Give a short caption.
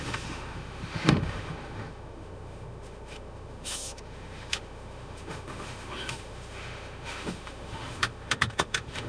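Low steady hum of a car heard from inside the cabin.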